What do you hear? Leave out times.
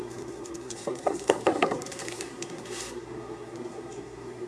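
Raw chicken tenders being handled.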